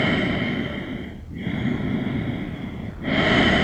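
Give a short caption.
A person's slow, faint breathing while holding a seated forward bend in yoga.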